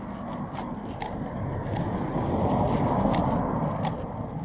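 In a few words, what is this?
car traffic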